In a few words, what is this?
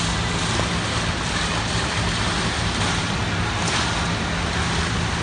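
swimming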